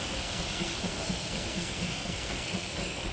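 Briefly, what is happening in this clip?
Disneyland Railroad train hauled by the steam locomotive E.P. Ripley, heard from an open passenger car.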